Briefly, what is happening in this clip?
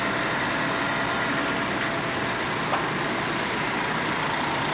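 Fire engine running steadily beside a portable folding water tank, with water gushing from a hose into the tank.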